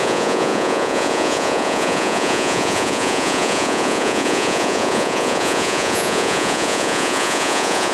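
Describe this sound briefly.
CSX freight train cars (tank cars and hoppers) rolling past close below: a loud, steady noise of steel wheels on rail, with clickety-clack.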